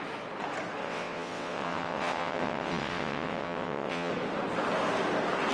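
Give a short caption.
Ice hockey game play in a rink.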